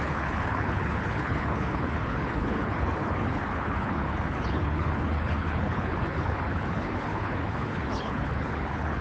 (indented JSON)
{
  "title": "Contención Island Day 17 inner southeast - Walking to the sounds of Contención Island Day 17 Thursday January 21st",
  "date": "2021-01-21 10:04:00",
  "description": "The Poplars High Street Little Moor allotments\nIn the lee of a large bush\nand in the company of house sparrows\nTwo sets of feeders\ndunnocks blackbirds and blue tits\nMelting snow\nwater dripping wherever I look",
  "latitude": "55.00",
  "longitude": "-1.61",
  "altitude": "64",
  "timezone": "Europe/London"
}